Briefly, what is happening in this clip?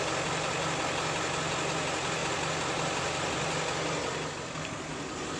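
A 2000 Blue Bird Mini Bird bus's engine idling steadily.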